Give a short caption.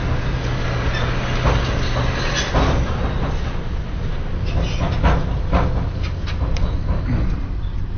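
Pickup truck driving slowly over a rutted dirt yard, heard from inside the cab.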